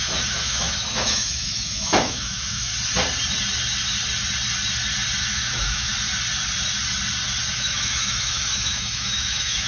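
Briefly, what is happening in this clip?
Dental handpiece running on teeth: a steady high-pitched whine over a hiss of air.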